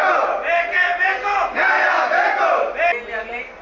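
A crowd chanting a protest slogan in unison, the same short phrase shouted over and over. The chant breaks off about three seconds in and the voices trail away.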